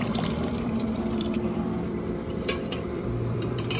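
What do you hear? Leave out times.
Thin liquid being ladled and poured into a large aluminium pot of dal, with a few sharp clinks of a steel ladle against the pots over a steady low rumble.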